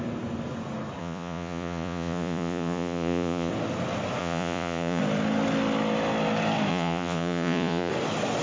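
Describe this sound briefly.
Side-by-side UTV engines revving up and down repeatedly as the machines churn through a mud pit.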